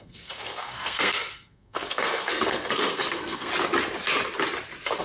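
Gold foil wrapping paper crinkling and rustling in the hands as it is folded and pressed around a glued headband, in a run of irregular crackles and small clicks.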